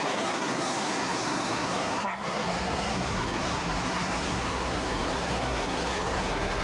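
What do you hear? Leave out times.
Steady outdoor rushing noise with a faint low hum in it, like a running vehicle or traffic mixed with rain or wind.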